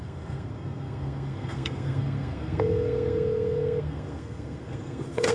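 Phone ringback tone as a call connects: a steady beep, about a second long, heard twice with a pause between, over the low hum of a car interior.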